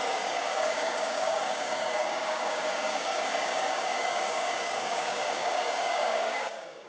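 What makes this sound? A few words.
hair dryer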